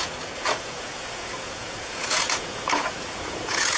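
Scissors snipping through cardstock: about five short, crisp cuts at uneven intervals.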